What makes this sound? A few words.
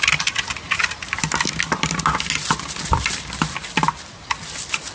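gravel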